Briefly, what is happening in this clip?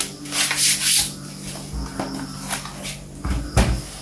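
Sharp plastic clicks and a short scrape as a battery pack is pushed and snapped into its bay on the underside of an HP G42 laptop.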